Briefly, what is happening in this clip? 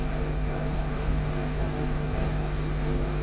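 Steady electrical mains hum, a low buzz that does not change.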